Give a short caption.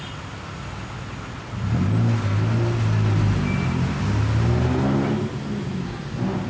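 Bus engine running and accelerating, heard from inside the bus over steady road noise.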